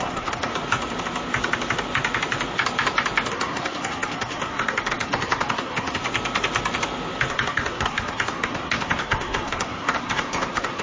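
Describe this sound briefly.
Typing on a Geekstar GK801-2 keyboard with Kailh optical switches: a fast, uneven stream of key presses and keycap clacks in bursts, with short lulls.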